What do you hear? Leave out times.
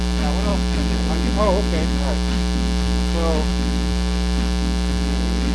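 Steady 60 Hz mains hum with many overtones, induced into the recording by powering the camera from its AC adapter: a ground fault in the recording, not a sound in the room.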